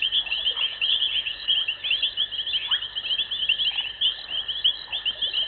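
Dense, continuous chorus of rapid high-pitched chirping over a steady high tone, with a few faint falling calls now and then.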